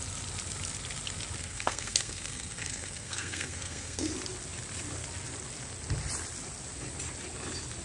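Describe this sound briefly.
Flour frying in hot oil and pan drippings in a steel skillet, a faint sizzle, while a metal spoon stirs and scrapes it. Light clicks of the spoon against the pan come at scattered moments.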